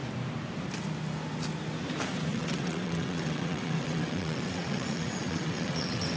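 A steady low engine drone under outdoor background noise, with a few faint ticks and a brief high chirp about six seconds in.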